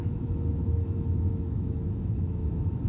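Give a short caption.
Cabin noise of an Airbus A320-family jet airliner landing.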